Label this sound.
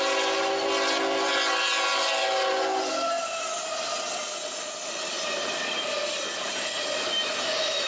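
train horn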